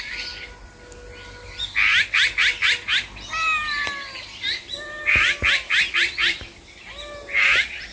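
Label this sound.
bird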